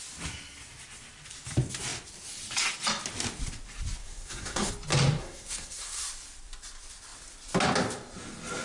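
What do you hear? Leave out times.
Irregular knocks and clunks of a wooden kitchen cabinet being worked on and shifted into place.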